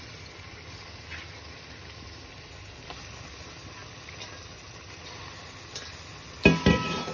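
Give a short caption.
Raw mutton pieces sizzling steadily in hot oil and fried onions in a pressure cooker.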